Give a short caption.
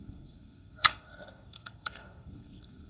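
A few scattered light clicks and taps over a quiet background.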